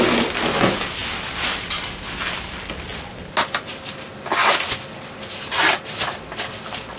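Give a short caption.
Plastic stretch wrap crinkling and rustling as it is pulled and cut off a cardboard box, in irregular bursts.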